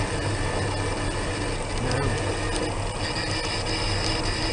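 A small vehicle's drive running steadily as it rolls along a concrete street, heard close from a camera mounted on its body. A thin high whine joins about three seconds in.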